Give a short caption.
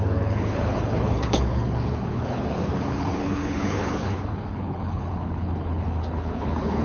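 A motor vehicle's engine running steadily with a low hum, over roadside traffic noise.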